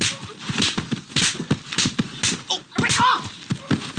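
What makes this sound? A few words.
slap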